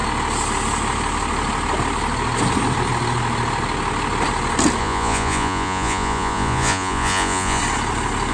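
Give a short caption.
Autocar Autoreach side-loading garbage truck approaching with its engine note rising and falling.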